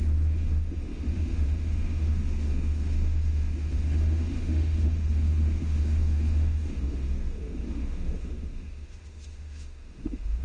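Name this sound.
vehicle engine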